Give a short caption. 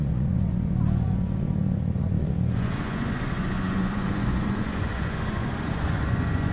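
Engines of off-road competition vehicles running and revving.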